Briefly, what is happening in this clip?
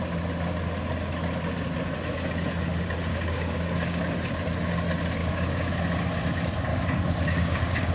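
Rice combine harvester on tracks, its diesel engine running steadily as it cuts through the paddy.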